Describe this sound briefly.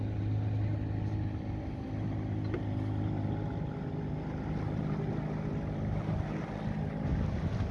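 A boat's engine running at a steady speed, holding one even pitch throughout, with the wash of water alongside.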